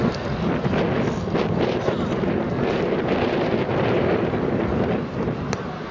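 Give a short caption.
Wind buffeting the microphone over the steady murmur and chatter of a large crowd of spectators.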